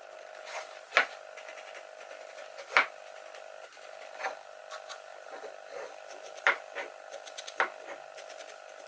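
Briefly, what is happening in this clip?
A pine block being handled and pencil-marked on a wooden board: about half a dozen light wooden knocks as it is set down and turned, over a steady faint hum.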